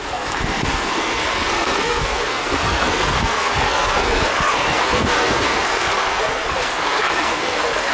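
Small waves lapping and washing in the shallows at the water's edge, a steady wash of water, with wind rumbling on the microphone.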